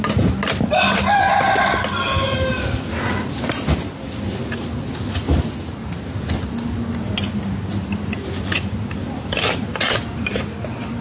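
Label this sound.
bark stripping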